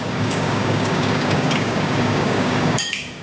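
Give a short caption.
Metal clinks and knocks from handling a gym leg press machine: a few light clicks.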